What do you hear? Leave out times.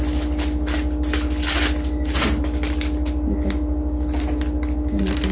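Plastic packet of long cotton-tipped swabs crinkling and rustling in the hands in irregular bursts.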